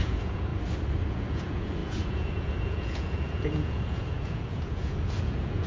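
Scattered light clicks and taps of parts being handled and fitted on a walk-behind tractor's handlebar, over a steady low hum.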